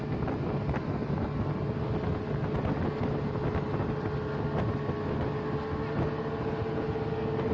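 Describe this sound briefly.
Yamaha 200 hp outboard motor running steadily at speed on a speedboat, mixed with wind blowing on the microphone and rushing water from the wake.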